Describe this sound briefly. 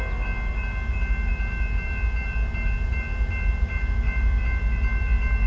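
Diesel freight locomotive sounding its multi-tone air horn in a series of blasts.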